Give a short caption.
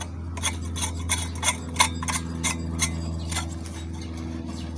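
Steel parts of a used-oil stove clinking and knocking against each other and against a steel workbench as threaded pipe legs are fitted to the welded burner body.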